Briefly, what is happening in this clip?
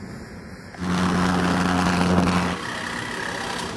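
Several short engine-noise clips cut together, each ending abruptly.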